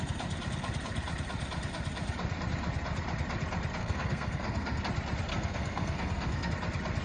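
Engines idling steadily with a low, pulsing rumble: a diesel công nông three-wheeled dump truck and a forklift that is lifting a pallet of concrete blocks up to its bed.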